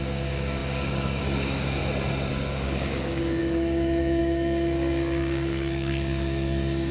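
Synergy E7SE 700-size electric RC helicopter running on the ground with its rotor spinning: a steady motor whine and rotor whir. About three seconds in, a strong steady tone comes in and holds, and the sound gets slightly louder.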